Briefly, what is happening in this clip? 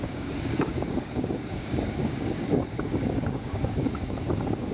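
Strong wind buffeting the microphone in gusts, over the wash of storm waves breaking on the shore.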